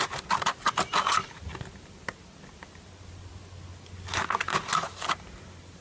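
Small cardboard box of firecrackers being handled: a short run of scraping and clicking as the lid is opened, then a second run about four seconds in as it is closed again.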